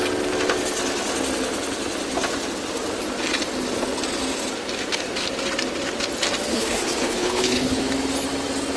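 Hand-sanding of a Fiat Tipo's steel door panel: sandpaper scratching over the bodywork in uneven strokes, with scattered small clicks and taps.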